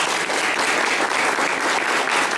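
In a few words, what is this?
audience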